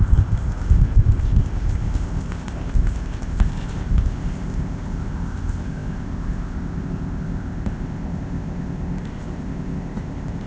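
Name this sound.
footsteps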